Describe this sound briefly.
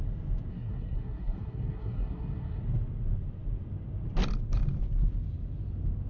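Steady low rumble of a car's engine and tyres heard from inside the cabin while driving at low speed.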